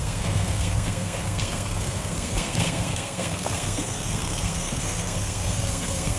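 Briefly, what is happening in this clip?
Wind buffeting the microphone of a camera moving along with a bicycle ride, a steady low rumble, with a few light clicks.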